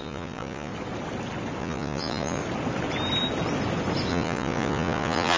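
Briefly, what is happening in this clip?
A steady rushing ambience fading in from silence.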